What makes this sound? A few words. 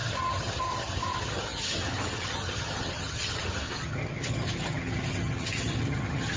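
water tap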